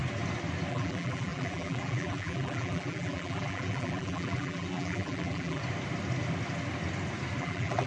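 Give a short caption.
Steady rushing noise of a gas stove burner under a pot of chicken boiling in turmeric-spiced broth.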